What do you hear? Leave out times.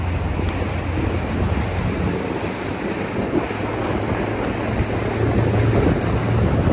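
Motorboat under way: a steady low engine drone under wind buffeting the microphone and water rushing past the hull.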